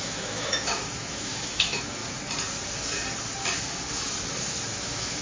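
Meat sizzling steadily on a tabletop yakiniku grill, with a few faint clicks.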